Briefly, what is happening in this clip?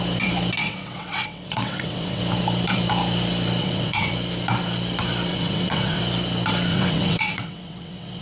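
Metal spoon stirring a creamy liquid in a ceramic dish, with irregular clinks and scrapes against the bowl's sides.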